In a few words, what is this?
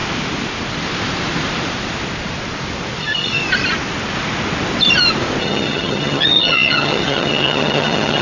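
sea waves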